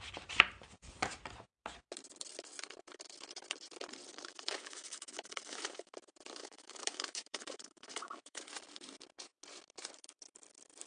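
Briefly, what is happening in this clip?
Ink being rubbed onto the edges of paper with an inking tool to distress them, sped up into a quick, dense, scratchy rustle.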